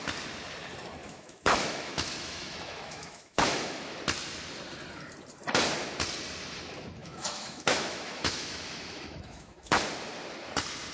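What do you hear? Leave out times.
Aerial fireworks going off.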